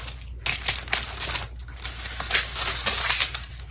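Paper bead sample cards and clear plastic sleeves being handled and shuffled on a tabletop: irregular crinkling and rustling of plastic and card.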